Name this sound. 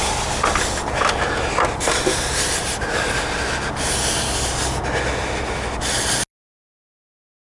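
outdoor ambience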